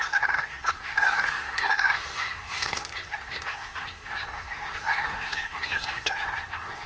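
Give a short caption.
Flock of wild turkeys calling close by.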